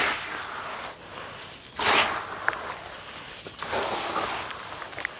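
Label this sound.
crumbling sand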